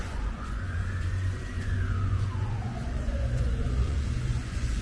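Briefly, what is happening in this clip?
Street traffic: a steady rumble of cars passing.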